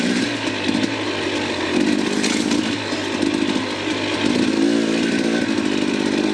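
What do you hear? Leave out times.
Dirt bike engine running at low speed on single track, the revs rising and falling as the throttle is worked.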